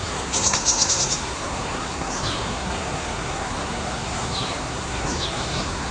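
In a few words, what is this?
songbird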